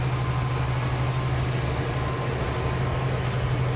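John Deere tractor's diesel engine running steadily under load as it pulls a reversible plough, with a low, even drone and a faint high whine.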